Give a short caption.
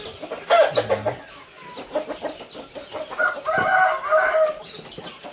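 Chickens clucking.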